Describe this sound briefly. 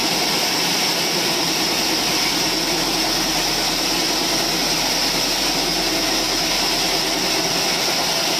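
Horizontal band sawmill running, its band blade and belt-driven wheels making a steady mechanical noise with a high whine.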